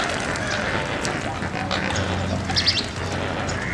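A flock of flamingos and other waterbirds calling: a steady chatter of honking and gabbling calls, with one louder call about three seconds in.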